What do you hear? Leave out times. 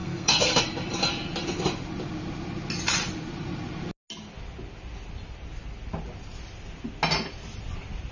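Kitchen utensils knocking and clinking against a glass baking dish while minced lamb filling is spread, over a steady low hum.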